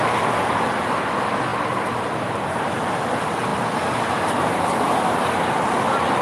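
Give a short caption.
Steady city traffic noise, an even background hum with no distinct events.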